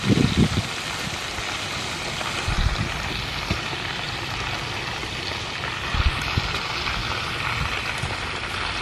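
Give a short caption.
Stuffed squid deep-frying in a wok of hot oil: a steady sizzle and bubbling, with a few dull low thumps.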